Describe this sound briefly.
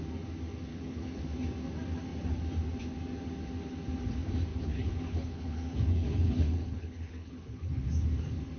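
Tram running on its rails, heard from on board.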